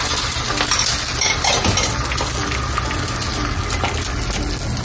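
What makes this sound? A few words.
frying egg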